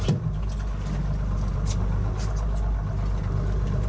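Boat engine idling steadily under a low hum, with one short knock about a third of a second in and scattered faint ticks.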